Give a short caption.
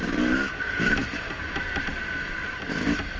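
Dirt bike engine revving up and down over and over as the bike is ridden hard along a trail.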